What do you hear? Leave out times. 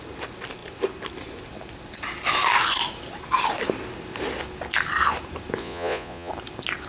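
Close-miked crunchy chewing and biting of crisp food.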